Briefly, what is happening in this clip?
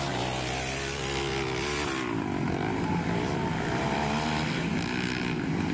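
ATV (quad) engines racing on a dirt track, running continuously with their pitch rising and falling again and again as they accelerate and back off.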